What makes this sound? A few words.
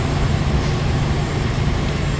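background noise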